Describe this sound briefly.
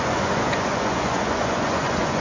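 The South Santiam River rushing over a rocky riffle: a steady, unbroken sound of flowing water.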